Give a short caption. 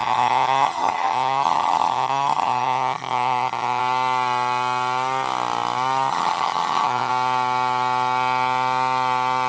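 STIHL two-stroke gasoline chainsaw running at high revs while cutting a coconut log. Its pitch dips and recovers again and again as the chain bites into the wood.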